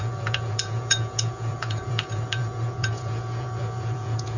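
Wooden spoon tapping and scraping against glass bowls as chopped red onion is scraped into a mixing bowl. Light, irregular clicks come about three a second at first and thin out in the second half, over a steady low hum.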